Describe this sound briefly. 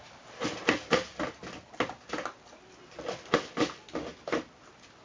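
A dog eating from a plastic slow-feeder bowl: irregular clicks and clatters all through as the food and the bowl knock about and the bowl is nudged along the floor.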